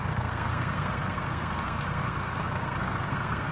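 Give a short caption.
A four-wheel-drive's engine idling steadily.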